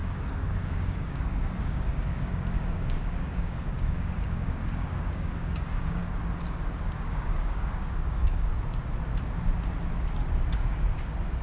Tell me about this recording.
soundmap: cologne/ nrw, project: social ambiences/ listen to the people - in & outdoor nearfield recordings